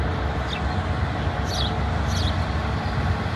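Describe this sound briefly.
Low steady rumble of a large container ship passing.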